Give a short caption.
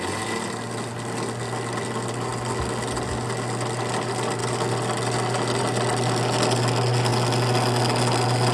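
RV roof-hatch exhaust fan switched on with a click.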